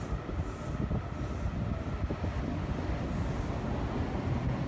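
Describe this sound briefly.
Yokohama Municipal Subway Green Line linear-motor train pulling out of the station and running past, a continuous rumble of wheels on rail with a faint steady whine above it.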